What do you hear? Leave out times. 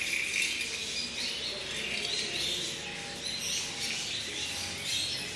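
Many small caged birds chirping together in a steady chorus.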